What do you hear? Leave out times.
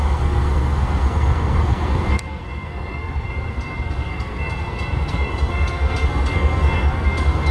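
BNSF diesel freight locomotives passing close with a heavy low rumble.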